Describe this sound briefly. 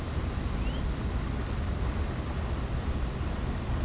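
Insects calling.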